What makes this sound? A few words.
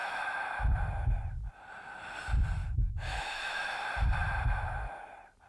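breathing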